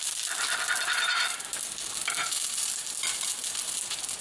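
Semolina pancakes sizzling and crackling in hot oil in a cast-iron frying pan, with a spatula scraping and clicking against the pan as it pushes and turns them.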